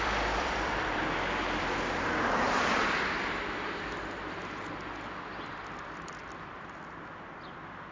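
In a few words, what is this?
car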